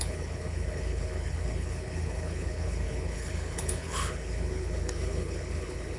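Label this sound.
computer mouse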